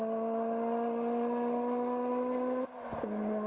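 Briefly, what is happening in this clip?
Honda S2000's 2.0-litre F20C inline-four accelerating hard toward and past, its pitch rising steadily as it revs high through a long gear.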